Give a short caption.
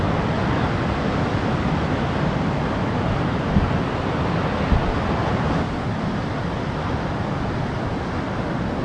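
Steady rushing roar of heavy ocean surf breaking, mixed with wind buffeting the microphone, with a few soft bumps.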